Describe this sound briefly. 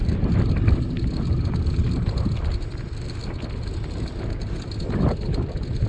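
Wind rumbling and buffeting on the microphone of a camera riding on a moving bicycle, mixed with the rumble of tyres rolling on asphalt. A few brief knocks come through, such as when the wheels hit bumps.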